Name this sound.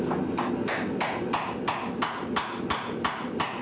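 hammer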